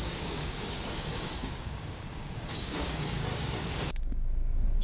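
Traffic and tyre hiss on a wet, puddled street as a car pulls away. About four seconds in it cuts abruptly to inside the moving Tata Nexon diesel: a louder, steady low drone of engine and road noise in the cabin.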